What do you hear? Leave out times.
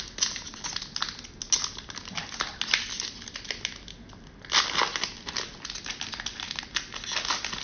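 Cellophane wrapper of a trading-card cello pack crinkling as it is handled and opened.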